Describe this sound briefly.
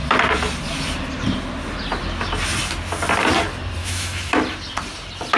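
Wooden rolling pin rubbing and knocking on a wooden board as dough is rolled out thin.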